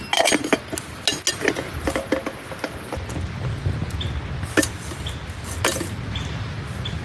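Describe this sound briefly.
Camp cookware clicking and clinking as it is handled.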